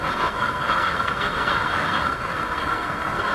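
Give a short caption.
Bicycle rolling along a smooth asphalt path, heard from a camera mounted on the moving bike.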